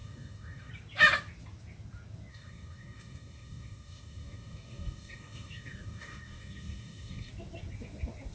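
Village chickens (ayam kampung) clucking as they forage, with one loud, short squawk about a second in and a scatter of faint, high, short chirps after it.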